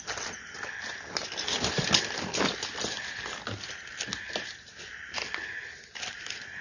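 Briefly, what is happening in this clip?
Nylon tent fabric and plastic sheeting rustling and crinkling as they are handled and spread out, with scattered small crackles and knocks.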